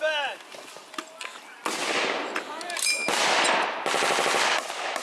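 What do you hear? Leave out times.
Blank-fire gunshots from WW2-era rifles and a machine gun in a mock battle.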